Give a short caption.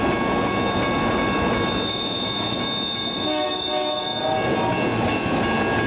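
Multi-chime air horn of a BNSF GE Dash 9 freight locomotive blowing for a grade crossing.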